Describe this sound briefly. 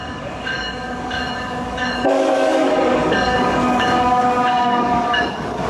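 GE diesel freight locomotives, an ET44AH leading a CW40-8, approaching and growing steadily louder.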